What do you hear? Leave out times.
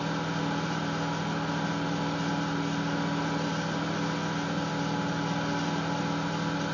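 Steady low machine hum, a constant drone that does not change.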